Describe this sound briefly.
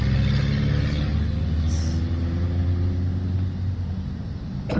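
Car traffic passing and pulling away, heard over heavy wind rumble on a handlebar-mounted camera microphone.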